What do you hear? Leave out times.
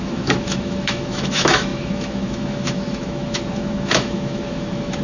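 Paint-covered rubber balloons dabbed onto a plastic paint tray and paper masks on a tabletop: about six soft, irregular taps, over a faint steady hum.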